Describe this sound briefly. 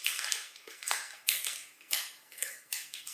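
Irregular crackling and crunching in short clusters with quiet gaps: a young macaque eating crunchy coated cracker peanuts, with the crinkle of foil snack packets being handled.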